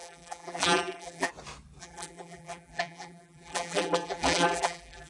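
The hinged front door of a UR protective relay chassis being swung shut and latched. There is a single knock about a second in, then a quick run of clicks with a louder snap at about four and a half seconds as it is pressed home, and one more sharp click near the end.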